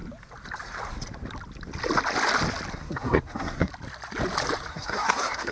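Water splashing and sloshing against the side of an inflatable boat as a hooked fish thrashes at the surface, with wind on the microphone. One sharp knock about three seconds in.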